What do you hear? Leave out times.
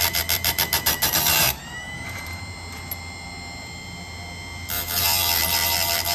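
Electric chainsaw chain grinder.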